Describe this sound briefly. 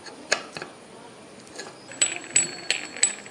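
Brass chakli press being put together.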